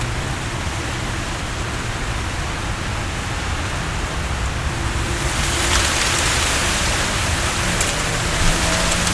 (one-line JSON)
{"title": "Warren Landing Rd, Garrison, NY, USA - Wind, Reeds and Birds", "date": "2020-09-19 17:50:00", "description": "Constitution Marsh Audubon Center and Sanctuary.\nSound of reeds, wind, and birds.\nZoom h6", "latitude": "41.40", "longitude": "-73.94", "altitude": "2", "timezone": "America/New_York"}